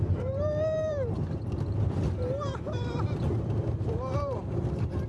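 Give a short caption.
A Test Track ride vehicle speeding round the outdoor high-speed loop, with a steady rush of wind and rumble on the microphone.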